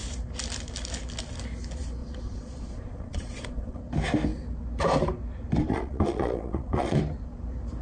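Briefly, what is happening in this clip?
Rustling and handling noises.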